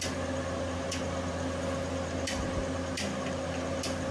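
A switch on the Swaraj 855 tractor's added lights clicking six times at uneven intervals, about once a second, as the light modes are changed, over a steady low hum.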